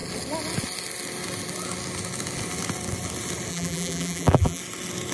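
Electric arc welding on a steel wheel rim: the arc strikes and then runs with a steady crackling sizzle. A short low thump comes about four seconds in.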